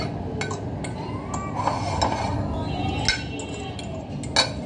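Metal utensil stirring a chicken, cheese and vegetable sandwich filling in a glass dish, clinking and scraping against the glass in scattered strokes, the sharpest clink about four and a half seconds in.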